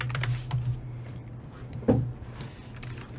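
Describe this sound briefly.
Computer keyboard typing.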